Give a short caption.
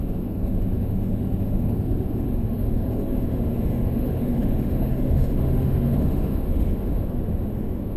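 BMW 118d's four-cylinder turbodiesel engine heard from inside the cabin, pulling hard, its pitch rising through the revs, over a dense low road and tyre rumble.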